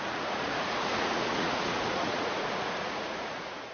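Ocean surf washing onto a sandy beach: a steady rushing that fades out near the end.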